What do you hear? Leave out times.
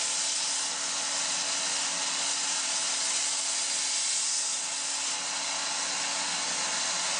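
Sandpaper rubbing against a rock maple baseball bat spinning on a hydraulic copy lathe, a loud hiss over the steady hum of the machinery.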